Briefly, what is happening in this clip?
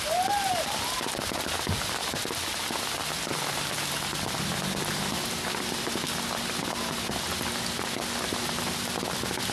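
Rain dripping and pattering in scattered, irregular ticks.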